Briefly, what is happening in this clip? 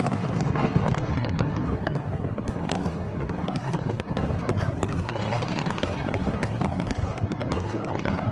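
Aerial fireworks going off in rapid succession: a dense stream of sharp pops and crackles over a continuous low rumble of bursting shells.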